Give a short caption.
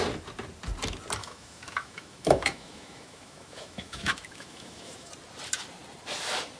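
HO scale model trains running on the layout.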